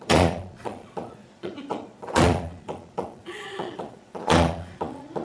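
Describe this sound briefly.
Rhythmic knocking and banging.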